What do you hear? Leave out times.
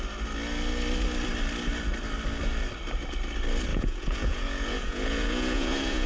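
Dirt bike engine running at low trail speed, its pitch rising and falling as the throttle is worked over a rough forest trail. Low rumble throughout and a few sharp knocks from the bike going over rocks and roots.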